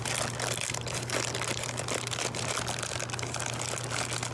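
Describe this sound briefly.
A small clear plastic bag crinkling as fingers pick at it, giving irregular light crackles and clicks throughout, over a faint steady low hum.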